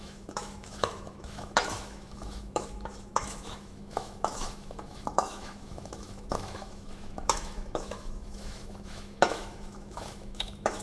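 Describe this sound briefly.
A metal spoon stirring sliced apples in a stainless steel mixing bowl.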